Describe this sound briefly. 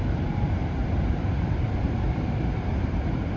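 Steady, deep rushing of Niagara's Horseshoe Falls: a huge volume of water plunging over the brink, heard close up.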